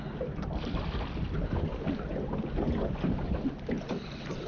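Wind buffeting the microphone and water lapping against a small aluminium boat's hull, with scattered light knocks.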